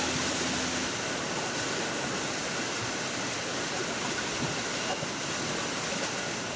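Steady hiss and din of car assembly line machinery, with a steady hum that stops about a second in. The noise drops suddenly near the end.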